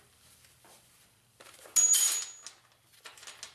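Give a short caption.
Clatter of tools and metal parts being handled on a steel workbench, with light knocks and clicks.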